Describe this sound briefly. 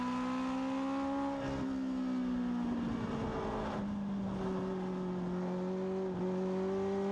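Legends race car's Yamaha motorcycle engine at racing speed, heard from inside the cockpit.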